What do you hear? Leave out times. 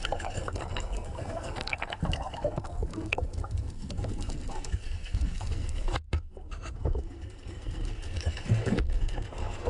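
Underwater rumble of moving water heard through an action camera's waterproof housing, with gurgles and bubble sounds as a spearfisher swims.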